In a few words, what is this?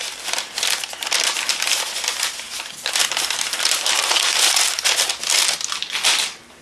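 packaging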